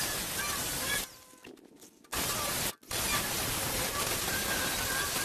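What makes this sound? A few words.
power cutter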